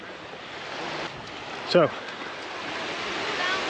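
Small waves washing up on a sandy beach: a steady hiss of surf that slowly swells over the few seconds.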